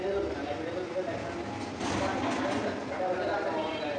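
People talking, with the words unclear.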